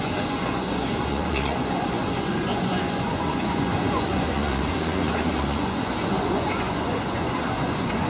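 Steady outdoor background noise with a low rumble that swells twice, about a second in and again around the middle.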